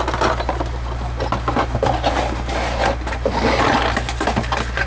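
Clear plastic blister pack of metal miniatures being handled and put down: irregular crinkles and clicks, loudest about four seconds in.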